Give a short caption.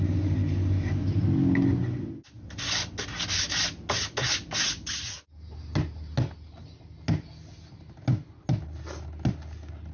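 A steel blade scraping and rubbing along a wooden table panel by hand.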